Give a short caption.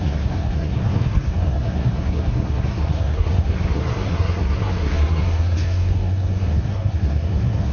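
Steady low rumble of a motorcycle riding in town traffic, heard from a camera mounted on the bike.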